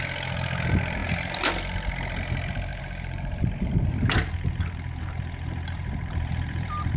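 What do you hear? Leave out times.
Mini excavator's diesel engine running steadily while its hydraulics swing the upper structure and work the arm, with a few sharp knocks.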